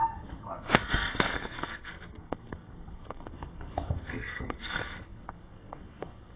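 Five-week-old Maltese-mix puppies nosing and mouthing a camera up close: scratchy rubbing of fur and paws over the housing and a run of sharp clicks and taps, with a few short high squeaks.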